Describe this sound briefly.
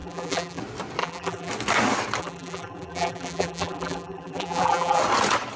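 Small objects being handled: crinkling and rustling like packaging, with scattered clicks and light knocks.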